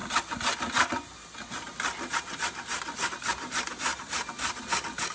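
A carrot being grated by hand on a stainless-steel box grater: quick rasping strokes, about three or four a second.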